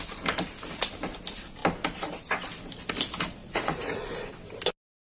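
Light handling noise from a switched-off angle grinder being lifted and turned in the hands: a few faint clicks and knocks, with the power cord rustling. The sound cuts off abruptly near the end.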